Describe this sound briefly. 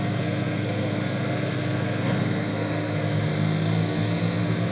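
Diesel tractor engines of a Sonalika DI 50 and a John Deere 5050 running steadily.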